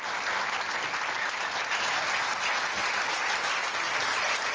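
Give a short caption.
Studio audience applauding, a steady, even clapping from many hands that holds at the same level throughout.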